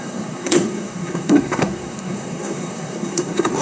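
Wooden clothespins being pulled off and set down: one sharp click about half a second in, then a few fainter clicks.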